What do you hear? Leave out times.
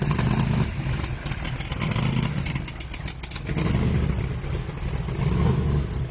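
Supercharged V8 of a drag-race T-bucket hot rod running at low speed.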